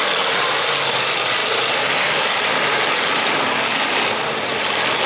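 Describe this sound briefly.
Several demolition derby cars' engines running loudly, with a few sharp knocks as the cars collide.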